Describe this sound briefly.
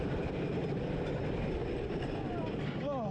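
Wooden roller coaster train running fast along the track, a loud continuous rumble and rattle of the wheels on the wooden structure.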